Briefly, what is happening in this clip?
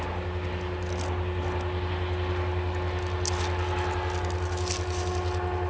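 Freight train of autorack cars rolling past: a steady low rumble of the wheels with a faint steady whine above it and short, high squeals and clicks here and there.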